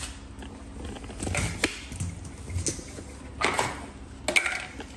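A few scattered knocks and clicks of hard objects being handled over a low background hum; the vacuum cleaner is not yet running.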